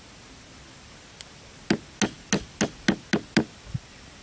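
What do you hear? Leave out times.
Thin wooden stakes being hammered into dirt with a hatchet.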